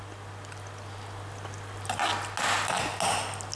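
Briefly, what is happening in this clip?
Metal spoon knocking and scraping against a metal frying pan of thick curry as it is stirred.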